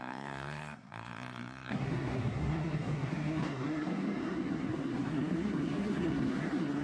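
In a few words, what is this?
motorcycle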